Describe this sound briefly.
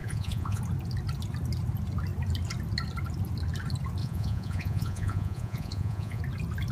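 Aquarium filter running: water trickling and dripping back into the tank, with many small irregular drips over a steady low hum.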